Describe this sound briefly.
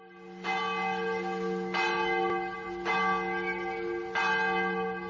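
A large bell tolling.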